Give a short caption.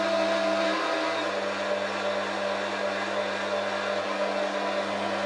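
Foreman TB1835 mini lathe running, its spindle motor giving a steady hum with a whine over it, while the tool takes a roughing cut along the outside of the bar.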